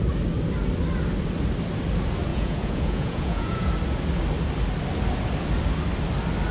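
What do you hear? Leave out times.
Steady rush of water running down the slides and splashing from the play structure, with distant voices of bathers.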